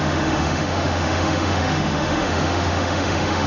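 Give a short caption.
Cat 6015B mining excavator's C27 diesel engine running as the machine digs and swings loads into dump trucks: a steady, deep, even drone.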